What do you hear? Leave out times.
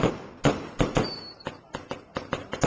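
Fireworks going off: a rapid, irregular run of sharp bangs and crackles.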